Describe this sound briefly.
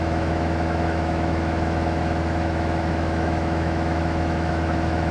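Light touring aircraft's engine and propeller droning steadily, heard from inside the cabin in flight.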